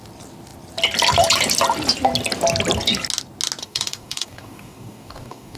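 Water splashing and dripping for about two seconds as a soaked cloth is pressed against the face, then a quick run of sharp clicks from a pump bottle dispensing into a palm.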